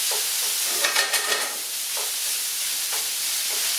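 Ground turkey and vegetables sizzling in a skillet on a gas stove. A wooden spoon stirs them, scraping the pan about once a second.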